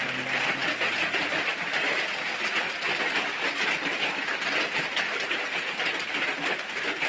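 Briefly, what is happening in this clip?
Steady rain: an even hiss with many small ticks of drops.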